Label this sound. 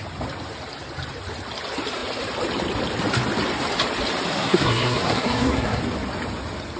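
water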